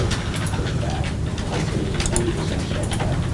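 Low steady room hum with scattered faint clicks, typical of a computer mouse and keyboard being worked at a trading desk.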